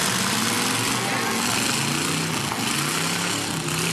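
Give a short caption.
Several demolition derby cars' engines revving up and down at once, overlapping with one another, over a constant din.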